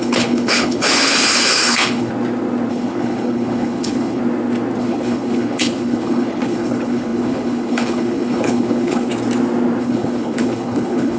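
Cordless electric screwdriver running for about a second, backing a screw out of a laptop's chassis frame, followed by a few light clicks of plastic and metal parts being handled.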